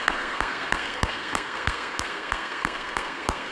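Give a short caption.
Congregation applauding.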